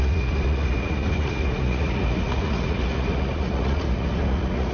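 Singapore MRT train rumbling steadily behind the platform screen doors, with a thin high whine from the train that fades out about three seconds in.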